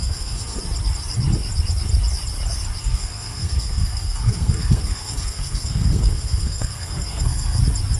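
Background insects chirping: a steady, high, fast-pulsing trill that carries on without a break, over an irregular low rumble.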